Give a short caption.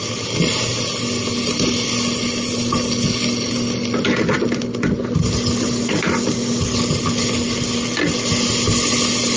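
Beef chunks searing in hot fat in an enameled cast-iron Dutch oven: a steady sizzle with scattered pops and the clicks of metal tongs against the pot.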